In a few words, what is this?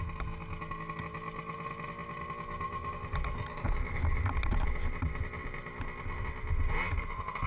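snowmobile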